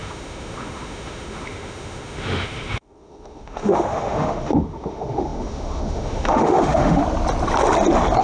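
A kayak moving through the water: irregular paddle splashes and water sloshing against the hull. There is a sharp knock about four and a half seconds in.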